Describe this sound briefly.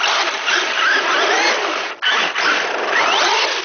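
Traxxas E-Revo RC truck's brushless motor whining, its pitch constantly rising and falling as it is throttled hard through donuts, with the tyres spinning on loose dirt.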